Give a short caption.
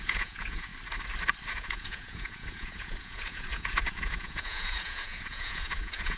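Mountain bike descending a rocky dirt trail: tyres crunching over gravel and stones, with frequent sharp clicks and knocks as the bike hits rocks. Under it runs a steady low rumble of wind on the microphone.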